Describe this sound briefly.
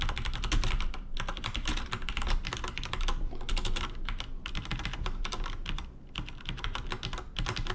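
Fast typing on a computer keyboard: a dense run of clicking keystrokes with a few short pauses.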